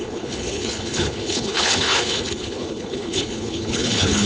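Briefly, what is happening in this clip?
A disposable plastic glove crinkling in short, scattered rustles as baked cookies are picked off a metal baking tray and set down on a ceramic serving plate.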